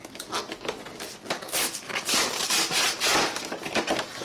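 Cardboard collector's box being opened by hand: irregular scraping, rustling and tapping as the box end is worked open and the box is shifted on a wooden table.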